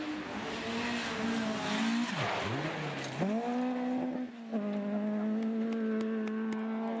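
Rally car engine running hard at high revs on a gravel stage: the revs drop sharply once, as for a lift or braking into a corner, then climb again and hold high through a gear change before falling away near the end. A few sharp ticks are heard over it late on.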